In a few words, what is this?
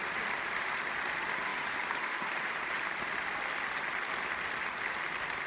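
crowd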